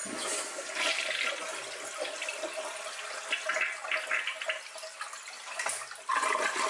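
Toilet flushing: water rushes and swirls around the bowl and drains away. It starts suddenly just after the start and grows louder again about six seconds in.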